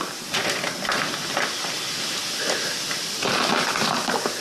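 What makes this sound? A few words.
baking soda pouring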